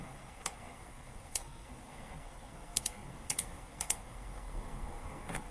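Scattered clicks of a computer keyboard and mouse during document editing: about nine short clicks, several in quick pairs around the middle, with one more near the end.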